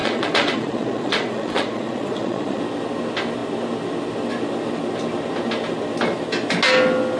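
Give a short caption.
Metal parts of a vanity light fixture clicking and knocking as it is fitted and fastened to its wall mount.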